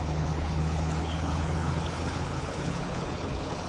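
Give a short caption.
Street traffic noise with trolleybuses moving along the road.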